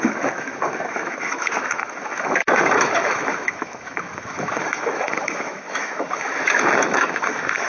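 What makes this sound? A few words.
boat hull water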